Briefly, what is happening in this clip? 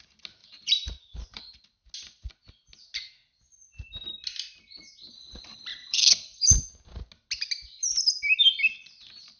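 Brown-chested jungle flycatcher singing short bursts of high, quick-changing whistled phrases. Between the phrases come sharp taps and knocks from the bird hopping about its bamboo cage.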